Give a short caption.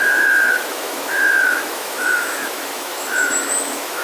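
A bird calling.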